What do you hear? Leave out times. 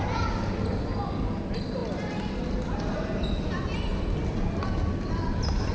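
Busy indoor badminton hall: many overlapping voices of players across the courts, with scattered sharp knocks of rackets striking shuttlecocks and feet on the wooden floor, echoing in the large hall.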